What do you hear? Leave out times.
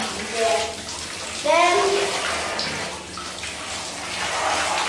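Water from a wall tap running steadily, splashing onto a plastic toy held under the stream in a tiled shower room. Children's voices break in over it several times.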